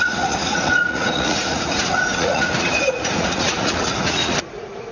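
Trieste's line 6 electric tram running along its track: a rattling rumble of wheels on rails with a steady high-pitched whine above it. About four and a half seconds in, the sound drops suddenly to a quieter run.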